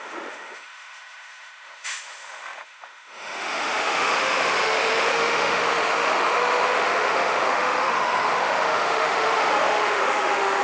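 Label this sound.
bus engine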